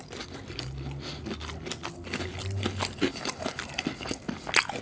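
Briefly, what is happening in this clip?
A person chewing and biting food close to the microphone, with many sharp crunches and clicks.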